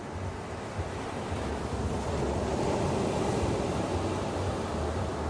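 Ocean surf breaking and washing up a sandy beach: a steady rushing wash that slowly swells louder.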